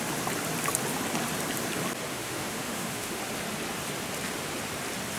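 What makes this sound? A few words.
stream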